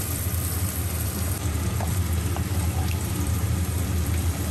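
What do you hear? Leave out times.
Chicken curry in its masala sizzling as it fries in an aluminium pressure cooker and is stirred with a wooden spatula, over a steady low hum.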